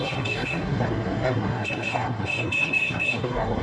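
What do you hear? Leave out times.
Busy market street with motor vehicles: an engine runs steadily underneath and short horn beeps sound several times, among the voices of people nearby.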